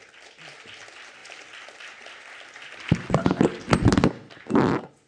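Audience applauding, with a cluster of loud, deep thumps and knocks on the lectern microphone about three seconds in and another about four and a half seconds in, as speakers change over at the lectern.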